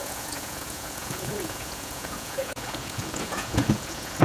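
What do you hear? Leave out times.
Breadcrumb-coated fish pieces deep-frying in hot oil.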